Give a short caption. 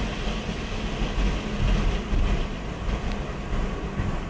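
Car driving slowly up a steel loading ramp and along a ferry's car deck, heard from inside the car.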